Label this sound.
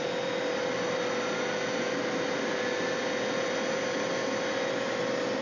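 carpet cleaner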